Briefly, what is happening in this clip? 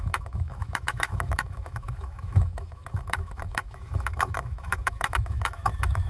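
Fishing reel clicking rapidly in bursts as the angler cranks in line on a hooked ono, with a low wind rumble on the microphone.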